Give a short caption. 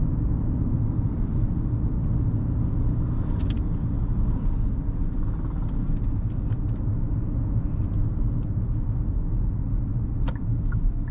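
Hyundai Creta's 1.5-litre four-cylinder petrol engine and tyres giving a steady low driving rumble on the move.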